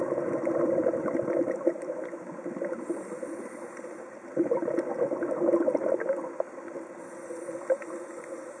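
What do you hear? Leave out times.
Scuba regulator exhalation heard underwater.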